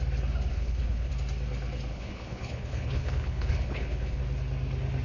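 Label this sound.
engine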